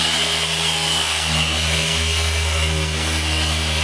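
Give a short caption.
Handheld machine polisher with a foam pad running steadily against a car's door panel, a motor hum and whine that swells and dips slightly as the pad is worked back and forth, up and down and diagonally across the paint.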